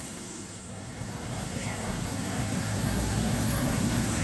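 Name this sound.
car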